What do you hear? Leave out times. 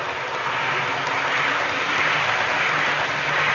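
Eight-car Hornby OO gauge model Eurostar running on the layout track, its wheels giving a steady rushing noise on the rails with a faint low motor hum underneath.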